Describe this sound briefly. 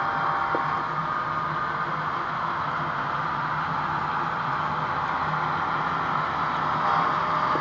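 HO scale model freight train running past: the diesel model's motor whirring and the cars' wheels rolling on the rails.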